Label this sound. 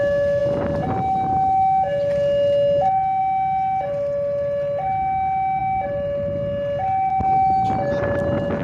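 level crossing alarm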